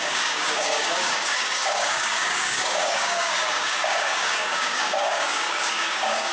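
Indoor big-box store ambience: a steady wash of background noise with indistinct distant voices.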